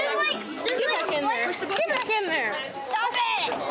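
Several people talking at once, unintelligible chatter of voices close to the microphone.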